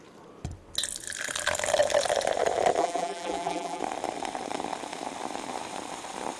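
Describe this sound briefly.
Cola poured into a cup held up close to the microphone.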